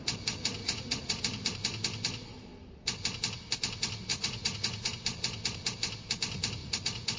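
Typewriter keys clacking in a steady rapid run, about six strokes a second. The clacking fades away a little before halfway and starts again abruptly about two and a half seconds in.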